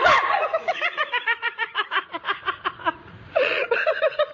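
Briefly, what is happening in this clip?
People laughing hard in fits of rapid ha-ha pulses.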